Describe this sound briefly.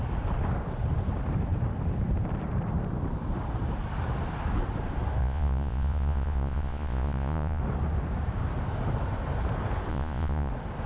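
Wind rushing and buffeting over the microphone on a moving vehicle, steady throughout, with road and traffic noise underneath.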